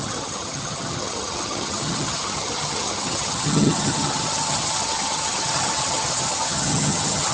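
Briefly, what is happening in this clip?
Wind buffeting the camera's microphone in irregular gusts over a steady outdoor hiss.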